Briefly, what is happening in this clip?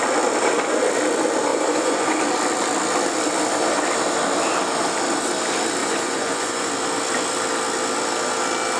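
Small homemade jet engine running at a steady speed: a loud rushing noise with a steady whine over it.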